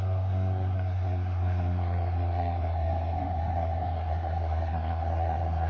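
Diesel engine of a loaded Isuzu Deca 320 sugarcane truck and trailer running steadily as it passes close by. It is a strong, constant low drone, and a higher steady tone grows louder about a second in.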